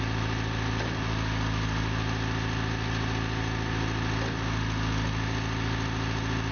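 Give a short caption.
Engine of a REED A30HP concrete line pump running steadily at a constant speed, its pitch unchanging throughout.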